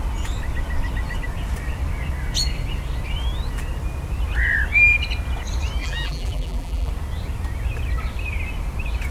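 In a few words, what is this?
bird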